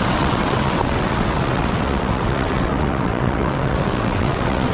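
Shallow surf washing in and out over the sand at the water's edge, a steady rushing noise, with wind on the microphone.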